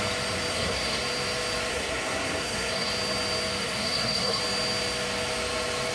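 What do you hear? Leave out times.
Steady whine and hum of running equipment inside an Avro Vulcan's cockpit before its engines are started: a constant high tone and a constant middle tone over an even rushing noise.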